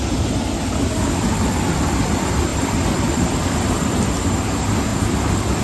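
Small wooden river boat's motor running steadily while the boat travels.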